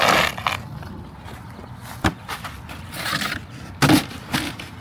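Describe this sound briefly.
Push broom sweeping grit and granite dust across a concrete sidewalk, in rough swishes of bristles on concrete.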